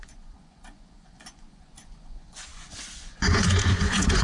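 A few faint clicks in near quiet, then, about three and a half seconds in, loud rustling and bumping from a handheld camera being swung around.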